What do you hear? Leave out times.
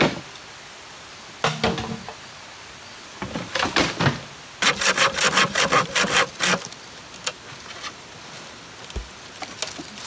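Hand pruning saw cutting through bamboo poles, with rapid back-and-forth rasping strokes in several spells separated by pauses. A few sharp knocks of bamboo come between the spells.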